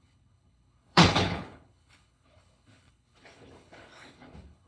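A door slamming shut once, a sudden loud bang about a second in that dies away quickly.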